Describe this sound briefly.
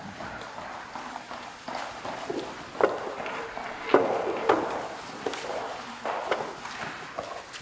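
Footsteps and scattered knocks and bumps on a wooden stage floor as a set is changed in the dark.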